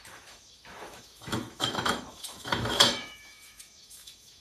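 Steel clutch plates and snap rings from a 6L90E transmission clutch pack being handled, a few clanks and scrapes of metal on metal, during clutch pack teardown. About three seconds in, one piece rings briefly at a clear pitch.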